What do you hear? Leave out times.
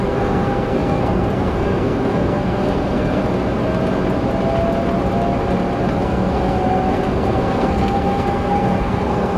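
Airbus A350-900 on its takeoff roll, heard inside the cabin.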